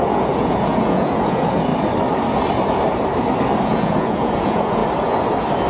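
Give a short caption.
Indian Railways passenger coaches rolling past close by: a steady, loud rumble of wheels and bogies on the rails.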